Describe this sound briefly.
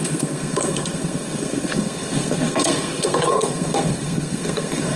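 Adjustable spanner tightening a brass hose connector onto a ball valve in a stainless-steel tap box: irregular metallic clicks and scrapes as the jaws are set and turned on the fitting.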